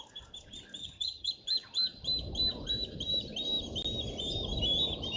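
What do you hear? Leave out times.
Wild birds singing.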